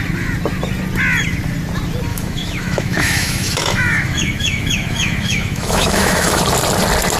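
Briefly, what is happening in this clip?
Birds chirping and calling.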